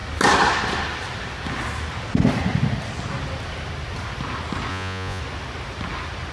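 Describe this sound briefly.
Tennis balls being hit with a racket and bouncing on a hard indoor court: sharp pops, each trailed by a short echo off the hall.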